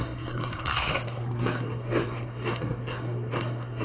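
A person eating a Doritos tortilla chip: a sharper bite-crunch about a second in, then chewing crunches at roughly two a second.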